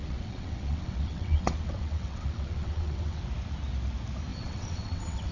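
A golf disc thrown from the hand, heard as a single sharp snap about one and a half seconds in. A steady low outdoor rumble runs underneath, with a few faint bird chirps in the middle.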